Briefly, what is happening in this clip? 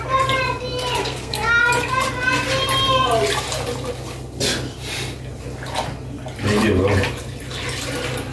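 Intermittent voices speaking in short snatches, over a wet cloth being rubbed on a painted wall and water sloshing as the cloth is rinsed in a bowl of water.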